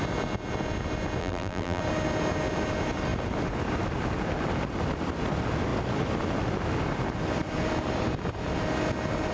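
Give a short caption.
Skywalker FPV model plane in flight, heard through its onboard camera: a steady rush of wind noise over the microphone with the faint whine of its electric motor and propeller, the whine shifting in pitch a few times as the throttle changes.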